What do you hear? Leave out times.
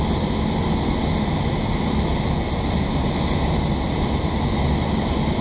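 Steady drone of a Cessna 172's engine and propeller mixed with airflow noise, heard inside the cabin as the plane descends.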